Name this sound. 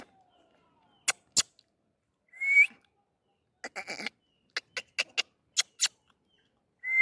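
parakeet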